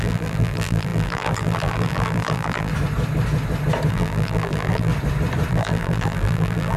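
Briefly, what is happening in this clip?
A steady low engine hum from old stationary engines running, with a few sharp metallic clinks as steel spokes are gripped with tongs, lifted from a tub of liquid and set down in a plastic tray.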